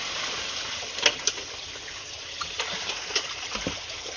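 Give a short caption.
Dishwater splashing and sloshing in a basin as dishes are washed by hand, with a few sharp clatters of plates and bowls knocking together.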